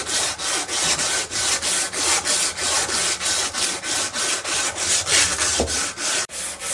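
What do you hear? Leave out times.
A handheld rotary tool whines steadily as its bit works the metal, the pitch dipping a few times as it is pressed harder.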